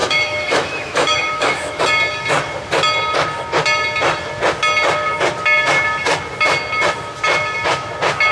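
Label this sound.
steam locomotive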